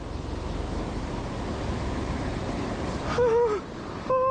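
Steady wash of breaking surf. Near the end a person's voice gives a short exclamation that falls in pitch, then holds a steady, slightly wavering hummed note.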